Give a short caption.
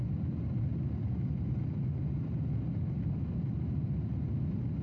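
Steady cabin noise of a Boeing 777-200 in flight: a deep, even rumble of engines and rushing air that does not change.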